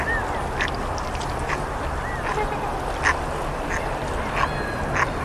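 A flock of waterfowl calling: short honking and quacking calls at irregular intervals, over a steady background rush.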